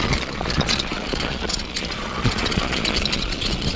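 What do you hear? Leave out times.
Mountain bike riding fast down a dirt and rock trail: tyres running over dirt and stones with many sharp knocks and rattles from the bike over bumps, and wind rushing on the bike-mounted microphone.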